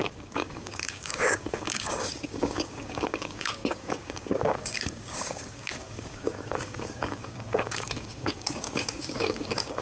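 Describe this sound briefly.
Close-miked chewing of a chewy, cocoa-dusted mochi-like pastry with a thick chocolate filling: wet mouth sounds with many small, irregular clicks and crackles.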